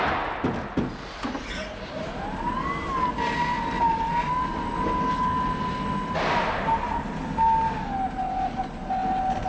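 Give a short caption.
Electric pallet truck's drive motor whining, its pitch rising and falling as it speeds up and slows while moving a loaded pallet.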